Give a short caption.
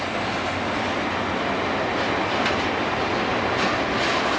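Empty freight hopper cars rolling past close by: a steady, loud noise of steel wheels on rail.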